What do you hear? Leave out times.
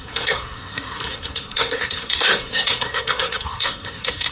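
Irregular sharp clicks and ticks from a gazebo-anchor load-test rig as the upward pull on its crane scale keeps rising.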